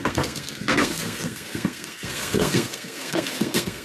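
Gift wrapping paper crackling and tearing as a present is unwrapped by hand, in irregular rustles with a few louder rips.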